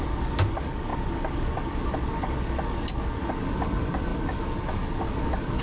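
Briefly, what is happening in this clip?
Lorry engine and road noise heard from inside the cab while driving: a steady low rumble.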